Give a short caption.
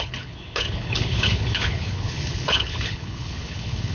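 Noodles stir-frying in a large wok.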